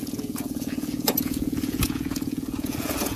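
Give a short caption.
An engine runs with a steady hum.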